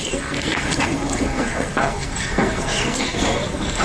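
A few faint, short animal calls.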